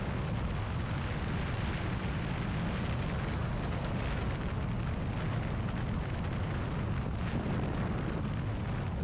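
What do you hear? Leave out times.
Freefall wind rushing over a skydiver's helmet-camera microphone: a loud, deep, steady roar.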